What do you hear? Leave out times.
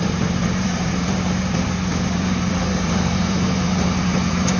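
Steady low diesel drone as a loaded cargo truck crawls down a roll-on/roll-off ferry's ramp.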